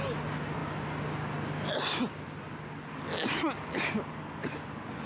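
A person close to the microphone coughing and clearing their throat in about five short bursts, the loudest about two seconds in and a cluster around three and a half seconds in, over a steady low hum of idling traffic.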